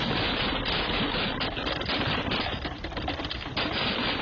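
Explosive eruption of steam and debris: a loud, continuous rushing roar packed with rapid crackling and popping.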